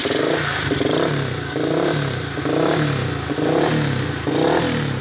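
Yamaha Vixion's single-cylinder four-stroke engine running with its throttle blipped repeatedly, the revs rising and falling about once a second.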